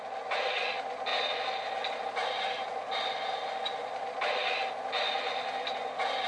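O-gauge model trains running on three-rail track: a steady metallic rolling clatter, with a scraping sound that comes and goes about once a second.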